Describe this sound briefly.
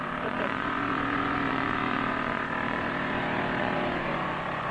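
Mud-run truck engine revving hard and held at high revs.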